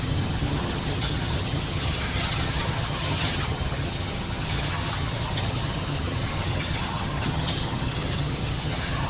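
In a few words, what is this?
paint sprayer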